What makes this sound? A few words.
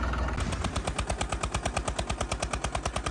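tractor engine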